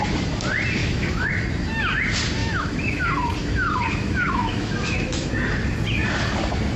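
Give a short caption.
Small birds chirping.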